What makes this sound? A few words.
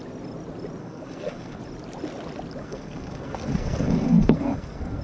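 wind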